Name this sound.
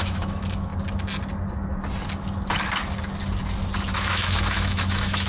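plastic pipe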